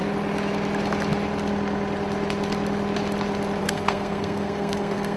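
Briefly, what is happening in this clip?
Steady hum of a tractor engine powering a hydraulic log winch, with scattered cracks and snaps of twigs and dry leaves as a chained log is dragged across the forest floor.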